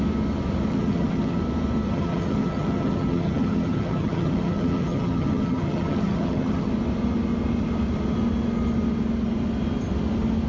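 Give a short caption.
Inside a 2006 Gillig BRT transit bus under way: its Cummins ISL diesel engine and drivetrain drone steadily over road rumble, their pitch holding even as at a steady cruising speed.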